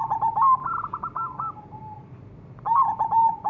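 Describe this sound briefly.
Crossbred zebra dove (perkutut) cooing.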